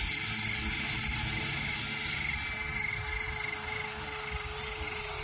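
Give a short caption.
Small homemade drone's electric motors and propellers spinning with a steady whine, over wind buffeting the microphone.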